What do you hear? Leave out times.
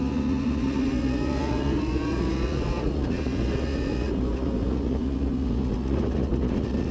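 Aprilia RS 125's single-cylinder two-stroke engine running on the road, heard from on board over a rush of wind and road noise.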